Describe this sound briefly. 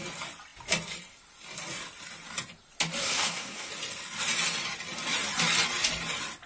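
Spoon stirring sugar into water in a steel pot for helva syrup.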